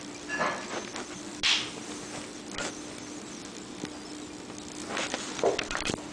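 A kitten moving about inside a cotton pillowcase on a hardwood floor: soft fabric rustling and sliding, with a sharp knock about one and a half seconds in, another a second later, and a quick run of knocks near the end.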